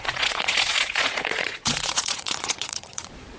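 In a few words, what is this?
plastic bag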